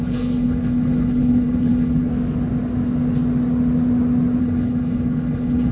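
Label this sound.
train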